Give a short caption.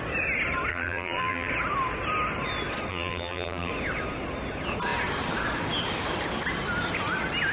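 Many birds chirping in short, quick calls over a steady rushing background, from a field recording used in a sound-art piece.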